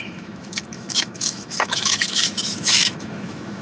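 Rustling and scraping from handling takeout food and its packaging, in several short bursts through the middle, with one sharp click just under two seconds in.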